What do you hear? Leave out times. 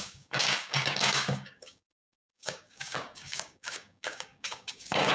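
A deck of tarot cards being shuffled by hand.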